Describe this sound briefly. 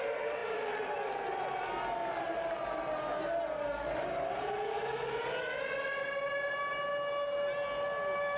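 Air-raid siren played over a concert PA as the band's walk-on intro.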